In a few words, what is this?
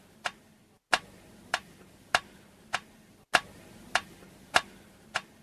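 clock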